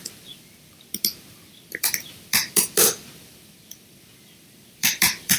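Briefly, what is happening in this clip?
Typing on a computer keyboard: a few scattered keystrokes.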